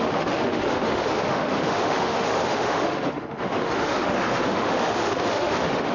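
Strong wind buffeting the microphone, a loud rushing that eases for a moment about three seconds in, then cuts off suddenly at the end.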